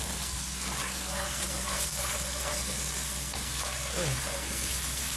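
Thick pepper, onion and dried-prawn sauce sizzling in oil in a wok as a wooden spoon stirs and scrapes through it, with scattered sharp clicks of the spoon against the pan. The sauce is frying down until dry and dark, with a steady low hum underneath.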